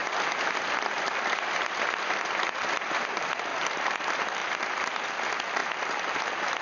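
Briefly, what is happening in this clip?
A large theatre audience applauding in a long, steady, unbroken round of clapping.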